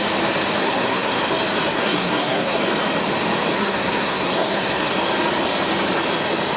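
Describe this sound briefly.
Freight cars of a Union Pacific manifest train rolling past close by, a loud, steady noise of steel wheels on the rails.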